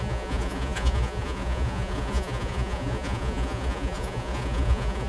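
A handful of faint, scattered computer keyboard keystrokes, the clearest near the end, over a steady low hum.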